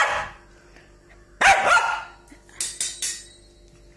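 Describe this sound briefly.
Small white spitz-type dog barking in separate sharp barks.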